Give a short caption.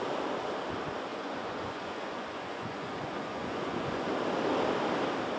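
Pacific Ocean surf.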